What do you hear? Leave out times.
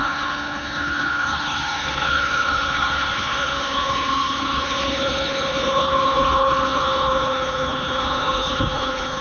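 Align T-Rex 700XN nitro RC helicopter in aerobatic flight: its glow engine and spinning rotor blades give a steady high-pitched whine.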